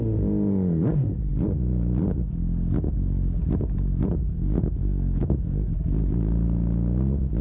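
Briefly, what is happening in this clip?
Suzuki GSX-R sport bike engine revving up and falling back through gear changes.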